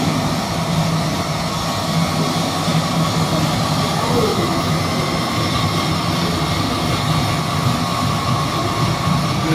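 A steady, even hum and hiss with no distinct events.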